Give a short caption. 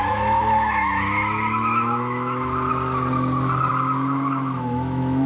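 BMW E30 saloon drifting through a hairpin: loud tyre squeal over the engine held at high revs.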